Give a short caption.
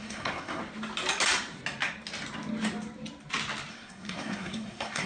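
Toy packaging being worked open by hand: irregular crinkling and small clicks.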